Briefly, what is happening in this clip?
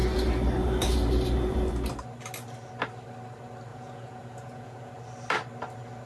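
Scattered light clicks and taps of utensils and containers being handled while measuring ingredients.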